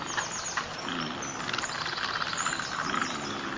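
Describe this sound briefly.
Mixed chorus of wild birds calling: many short high chirps and trills throughout, with a few lower calls that slide down in pitch now and then.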